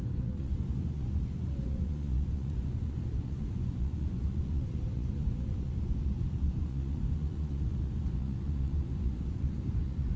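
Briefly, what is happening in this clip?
Airliner cabin noise: a steady low rumble of the jet engines and airflow, heard from inside the cabin.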